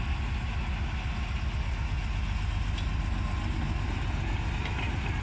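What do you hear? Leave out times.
Fiat-Allis AD 14 C crawler bulldozer's diesel engine idling steadily.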